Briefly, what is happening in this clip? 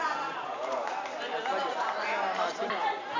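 Several people talking over one another: loud, unintelligible chatter of voices close to the microphone.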